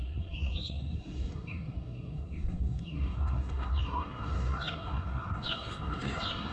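North American ospreys calling: a series of short, sharp whistled notes, each falling in pitch, repeated irregularly. These are territorial calls as two birds contest the nest site.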